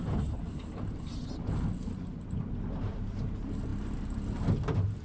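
Steady low rumble of a small boat at sea, with wind and water noise around the hull and faint voices, briefly louder near the end.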